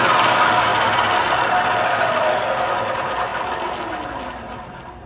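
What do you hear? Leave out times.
Cincinnati milling machine's vertical spindle, driven by a 3-phase 5 HP motor, running in low gear with a steady whine.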